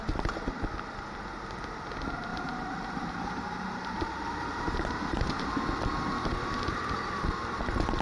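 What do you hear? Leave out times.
Rental go-kart running at racing speed, heard from on board: its motor whine rises and falls as the kart speeds up and slows through the corners, with scattered sharp clicks and knocks from the chassis.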